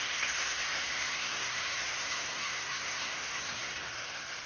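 Chicken, peppers and pineapple sizzling in a hot stir-fry pan as the sauce is stirred in; a steady sizzle that eases slightly.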